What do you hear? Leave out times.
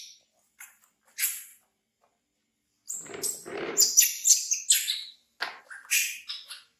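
Baby monkey screaming in fright: a few short shrill screams.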